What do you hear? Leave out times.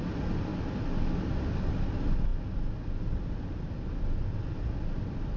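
Car driving slowly through an underground parking garage, heard from inside the cabin: a steady low engine and tyre rumble with small swells in loudness.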